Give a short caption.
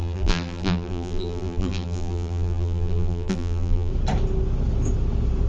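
Steady low hum of a ferry's engine heard from on board, with a few sharp knocks and clicks at irregular intervals as someone climbs the stairs to the upper deck.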